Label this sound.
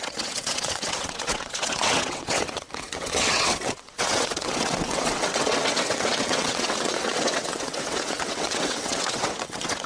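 bag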